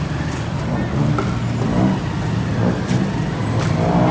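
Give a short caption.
Street traffic: a steady low rumble of engines, with a few short high-pitched beeps.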